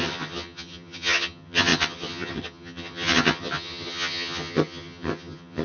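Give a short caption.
Cordless drill-driver driving screws into a laminated plywood table frame.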